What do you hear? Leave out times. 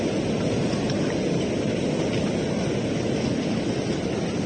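Steady rush of a swollen, flood-muddied river flowing below and beside a footbridge.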